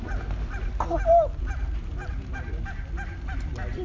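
Canada geese honking on a pond: a flock giving a steady run of short calls, with one louder honk about a second in.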